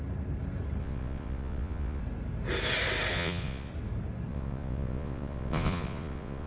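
A person sniffs in once, long and hard, for about a second, smelling the coffee at the grinder's hopper. A single sharp click follows about three seconds later, over a low steady room rumble.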